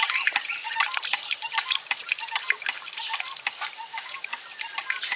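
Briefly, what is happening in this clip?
Water spilling from a bamboo spout onto a small water wheel, trickling and splashing, with birds chirping.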